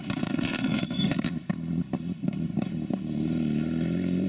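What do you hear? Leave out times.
Rally car engines, among them a Škoda Fabia and a Ford Fiesta, driven flat out. Each engine revs up and falls in quick dips at every gear change, and the sound cuts from one car to the next several times.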